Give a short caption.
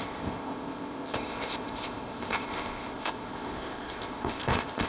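Handling noise: irregular rustles and light knocks as fabric and leather are moved about by hand.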